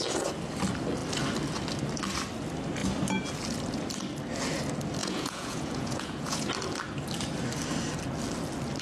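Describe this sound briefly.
Clear plastic gloves crinkle as hands pull apart a cooked sheep's head, with wet squelching of meat and many sharp crackles and clicks.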